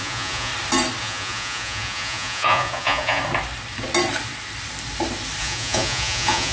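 Chopped tomatoes, onion and capsicum frying in a stainless steel pan, a steady sizzle, while a steel spoon stirs them, clinking and scraping against the pan again and again.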